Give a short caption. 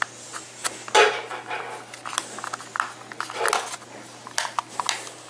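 Sharp plastic clicks and brief scraping as the rear mount of a Canon EF 50mm f/1.8 II lens is pressed and snapped back onto its plastic barrel.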